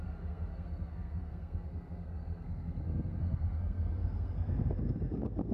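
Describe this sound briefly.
Diesel freight locomotive approaching: a steady low engine drone that grows louder.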